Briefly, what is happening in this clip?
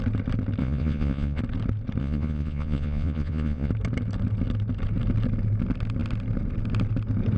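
Cyclocross bike riding fast over dirt and grass: steady wind buffeting and tyre rumble at the mounted camera, with scattered rattles and knocks from bumps.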